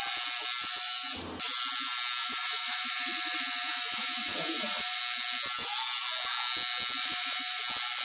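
Coil tattoo machine buzzing steadily while inking skin, with a short break about a second in before it starts again.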